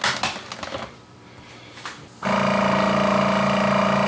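Countertop vacuum sealer: a few clicks as its lid is pressed shut over the bag, then, about two and a half seconds in, the machine starts a steady electric hum as it runs its cycle to seal the plastic bag.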